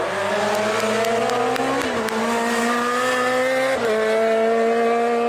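Renault Clio R3C rally car's two-litre four-cylinder engine accelerating hard out of a hairpin. Its pitch climbs, drops at an upshift about one and a half seconds in, climbs again and drops at a second upshift about three and a half seconds in.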